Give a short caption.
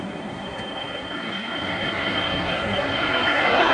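Airbus A319's twin CFM56 turbofans at takeoff thrust.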